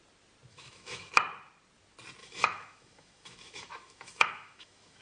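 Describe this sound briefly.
Chef's knife slicing an apple on a wooden cutting board.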